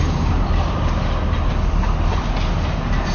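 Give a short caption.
Class S10 diesel multiple unit double set running away down the track: a low, steady diesel engine rumble and rail noise that slowly fade. A few short, faint high tones come and go.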